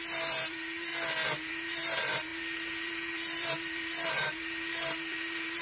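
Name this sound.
file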